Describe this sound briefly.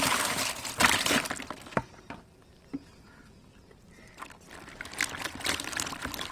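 Water and live climbing perch poured from a bucket into a bamboo basket.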